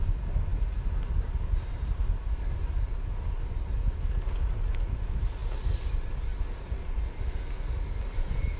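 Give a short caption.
Wind rumbling on the microphone while riding a bicycle, a loud steady low buffeting.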